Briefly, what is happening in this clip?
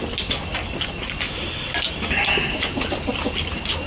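Two people eating with chopsticks: scattered short clicks of chopsticks against rice bowls and the wok, with chewing.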